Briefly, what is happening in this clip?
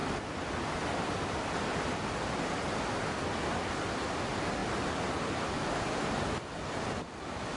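Waterfall pouring into a foaming plunge pool: a loud, steady rush of water, with a few brief dips in level.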